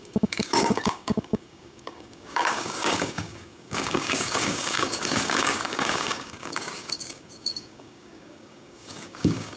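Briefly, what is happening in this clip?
Paper bouquet wrapping crinkling and rustling in three long stretches as items are pushed into it.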